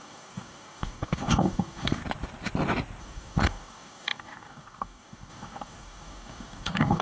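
Scattered light clicks, knocks and short rustles close to the microphone, with a few sharper clicks about six and a half seconds in.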